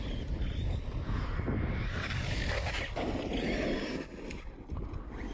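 Traxxas Sledge RC monster truck driven hard on dirt: its electric motor whines and swells as the throttle comes on and off, over tyres and gravel on loose dirt, with a heavy low rumble of wind on the microphone.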